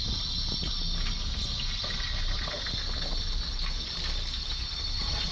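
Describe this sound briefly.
Potatoes deep-frying in hot fat in a plow-disc cooker: a steady sizzle with scattered crackles and pops from the bubbling oil.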